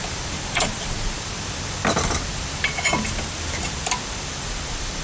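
Rear brake pads being pulled out of the caliper mounting bracket: four sharp clicks, about a second apart.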